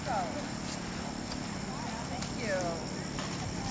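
Indistinct background chatter of people talking, with a couple of short voice-like falling calls standing out.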